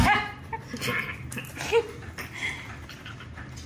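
A woman's brief laugh trails off with a dull thump at the very start. After that it is quiet apart from a few faint rustles and small handling sounds at the counter.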